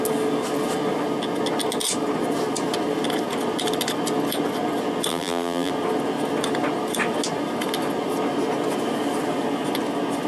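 Scattered small metallic clicks and scrapes of hands handling and fitting an oil filter up into the scooter engine's filter housing, the sharpest click about two seconds in, over a steady background hum.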